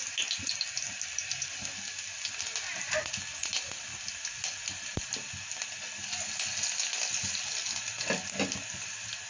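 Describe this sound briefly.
Tempering spices sizzling in hot oil in a metal pot.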